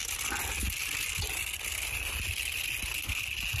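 Beyblade spinning tops, just launched with ripcords, spinning on concrete: a faint, steady high whirr, with a few light ticks and a low rumble underneath.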